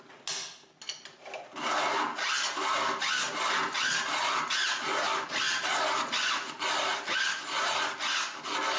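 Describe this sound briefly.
Hand round file rasping through the cutter teeth of a Stihl saw chain, sharpening them with quick, even strokes.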